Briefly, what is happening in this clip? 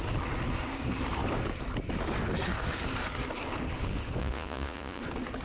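Wind buffeting a GoPro microphone as a 2016 Ibis Mojo HD3 mountain bike rolls fast down dirt singletrack. The tyres make a steady rushing noise, with occasional sharp knocks and rattles from the bike over bumps.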